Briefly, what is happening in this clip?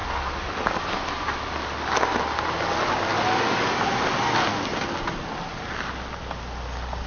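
Range Rover L405 crawling slowly over a rocky dirt trail: a low engine rumble, with tyres crunching and popping over gravel and stones.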